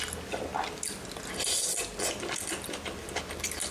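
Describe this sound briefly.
Close-miked eating of raw seafood: wet chewing, lip smacks and sticky clicks, as pieces of raw octopus are dipped in sauce and bitten. The clicks are irregular, with a few louder clusters of smacking.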